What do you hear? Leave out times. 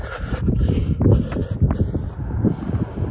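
A runner's footfalls on pavement and hard breathing, with wind rumbling on the phone's microphone.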